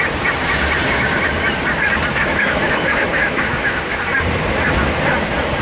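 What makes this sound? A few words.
goose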